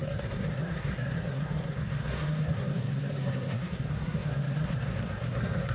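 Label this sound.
car engine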